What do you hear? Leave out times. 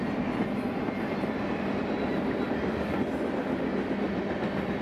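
BNSF train led by locomotive 6796 passing.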